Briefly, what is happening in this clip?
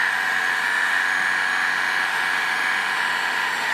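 Remington HC5800 cordless hair clipper's motor running with a steady high-pitched buzz.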